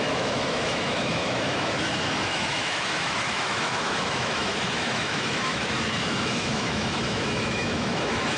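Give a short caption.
F-35B jet in a vertical-landing hover.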